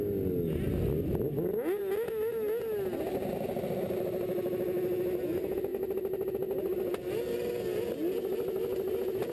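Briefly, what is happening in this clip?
Several motorcycle engines in a group ride, their pitches rising and falling as riders rev and ease off.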